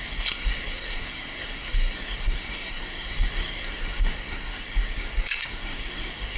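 Handling and wind rumble on a handheld camera's microphone over a faint steady hiss, with a few sharp clicks: one near the start, a quick pair about two-thirds of the way in, and one at the very end.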